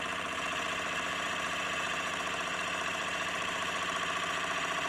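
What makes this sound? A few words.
Stirling engine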